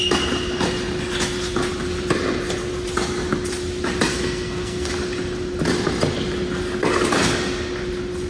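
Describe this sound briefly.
Tennis ball struck back and forth by rackets in a rally on an indoor hard court.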